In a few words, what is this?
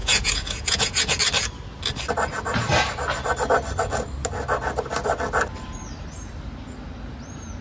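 file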